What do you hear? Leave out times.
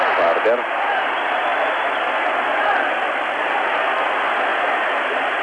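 Arena crowd at an ice hockey game: a steady din of many voices with scattered shouts, heard through an old, muffled TV broadcast soundtrack.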